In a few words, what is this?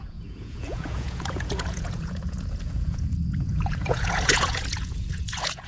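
water splash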